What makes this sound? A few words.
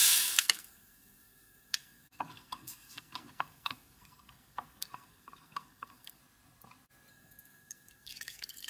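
liquid pouring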